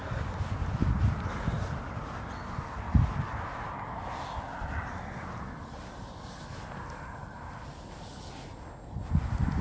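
Footsteps on mown grass: soft, uneven low thuds over a faint steady outdoor hiss, with one louder thud about three seconds in.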